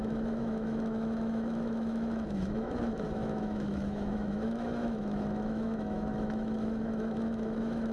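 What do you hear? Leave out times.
Volvo 940 rally car's engine heard from inside the cabin, pulling hard at high, nearly steady revs. The pitch dips briefly a few times as the driver shifts up or lifts, over a constant rumble of tyres on gravel.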